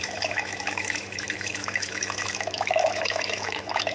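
Water poured in a steady stream into a stainless-steel mixer-grinder jar partly filled with water and mint leaves, splashing and bubbling as it fills.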